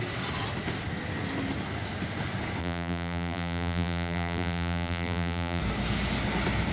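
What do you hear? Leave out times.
Passenger coaches rolling slowly past over pointwork, wheels running on the rails with scattered short flange squeals.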